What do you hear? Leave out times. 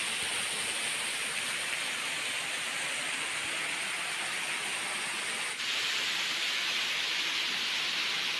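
Waterfall.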